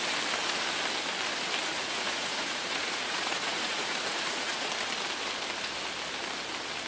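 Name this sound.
rain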